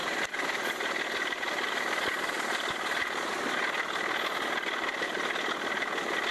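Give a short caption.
British Rail Class 25 diesel locomotive's Sulzer 6LDA28 six-cylinder engine working flat out at full power on a climb, heard as a steady, loud, unbroken engine sound. A steady high whine runs through it.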